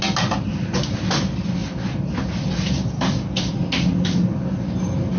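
Scattered light clicks and knocks of kitchen tools being handled, including a metal offset spatula set down against a stainless mixing bowl, over a low steady hum.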